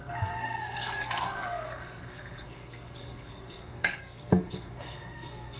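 A rooster crowing once, its call falling in pitch at the end. About two seconds later come two sharp knocks, half a second apart.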